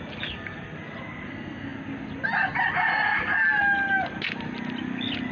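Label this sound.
rooster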